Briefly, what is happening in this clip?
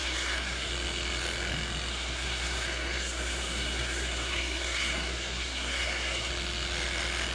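Electric animal clippers buzzing steadily as they trim a cow's tail hair, over a steady low hum.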